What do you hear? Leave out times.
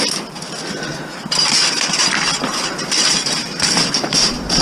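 Scrap metal clanking and clattering as pieces are handled and tossed, in several separate rounds of sharp knocks with a bright metallic ring.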